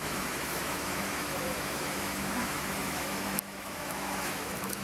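Steady low motor hum over a rushing noise of moving water, with a click and a short drop in level about three and a half seconds in.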